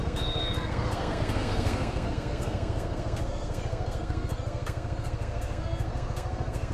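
KTM Duke motorcycle's single-cylinder engine idling steadily, its even low pulsing not rising or falling.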